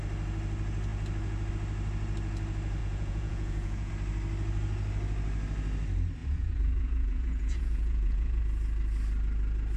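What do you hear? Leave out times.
New Holland TN95 FA tractor's diesel engine running from the cab.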